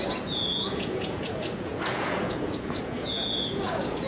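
Recorded birdsong played through a ceiling loudspeaker: two clear whistled notes, about half a second in and again near the end, among short chirps, with a brief rush of noise around two seconds in.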